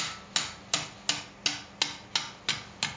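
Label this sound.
hammer on anvil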